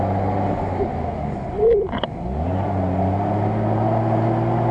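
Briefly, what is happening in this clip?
Off-road truck engine working hard through deep mud, its revs rising and falling.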